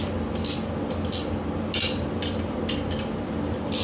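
Hand ratchet with a socket extension clicking in short bursts as its handle is swung back and forth, running a bolt down into the engine block.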